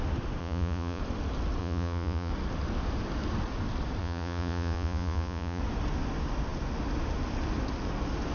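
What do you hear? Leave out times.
Steady wind rush on a riding cyclist's camera microphone, mixed with the hiss of car traffic on a wet road.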